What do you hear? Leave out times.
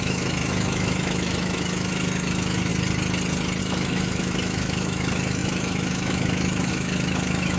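Engine of a wooden outrigger pump boat (bangka) running steadily while underway.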